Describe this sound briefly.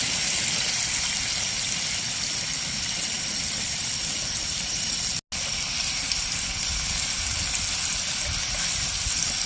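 Pork belly slices sizzling steadily in a frying pan over a gas burner, with a few light clicks from metal tongs turning the meat.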